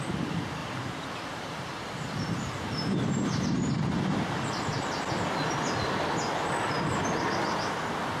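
Outdoor ambience: a low, gusty rumble of wind on the microphone, with a small bird chirping a quick run of high notes from about two to six seconds in.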